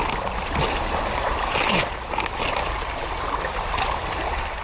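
River water running steadily, with scattered small splashes and knocks; the loudest comes about two seconds in.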